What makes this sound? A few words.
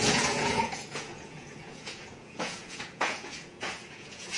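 water tap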